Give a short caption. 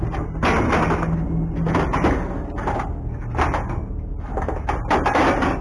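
Scrap metal being shifted and stacked in a pickup truck bed: steel frame pieces and sheet metal clanking, banging and rattling against each other in a long run of irregular knocks, with a steady low hum underneath.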